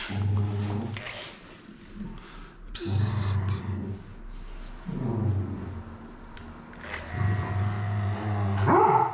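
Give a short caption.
An old, blind dog growling and barking while its matted coat is clipped.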